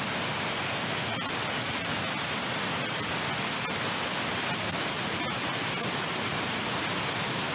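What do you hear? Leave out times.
Water rushing steadily as a continuous, even hiss.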